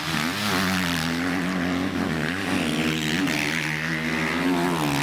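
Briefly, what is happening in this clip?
Motocross dirt bikes racing on a dirt track, their engines revving up and down through the gears so the pitch rises and falls continually, with a few abrupt jumps in the sound.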